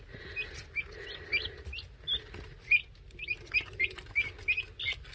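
Young guinea fowl keets peeping: short, high, rising chirps from several birds, a few a second.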